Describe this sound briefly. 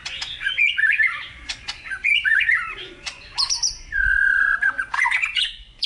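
White-rumped shama singing continuously: a fast, varied run of loud whistled phrases, slurred glides and warbles, with sharp clicks mixed in.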